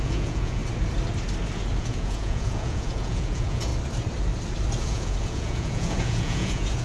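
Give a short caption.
Street-stall noise: a steady low rumble under food sizzling on a large flat griddle, with a few clinks of a metal spatula.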